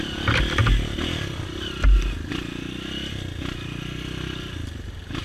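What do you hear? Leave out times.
Honda CRF230 dirt bike's single-cylinder four-stroke engine revving up and down as it is ridden along a rough trail.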